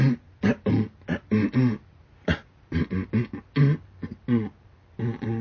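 A man's voice making a string of short wordless vocal sounds, quick syllable-like bursts with no clear words, and one sharp click about two and a half seconds in.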